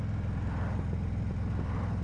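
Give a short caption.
Harley-Davidson Ultra Classic Limited's V-twin engine running steadily while the motorcycle cruises down the road.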